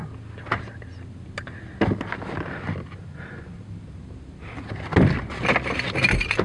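Car door being unlatched and pushed open from the driver's seat: a run of sharp clicks and knocks with rustling that starts about five seconds in, after a few faint clicks earlier.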